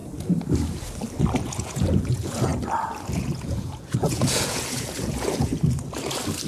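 Water slapping and sloshing against the side of an inflatable boat, with wind on the microphone. About four seconds in there is a brief splashing rush as a sea bass is netted and the landing net comes out of the water.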